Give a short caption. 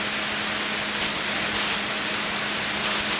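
Light aircraft in flight: a steady engine hum under an even rush of air noise, unchanging throughout.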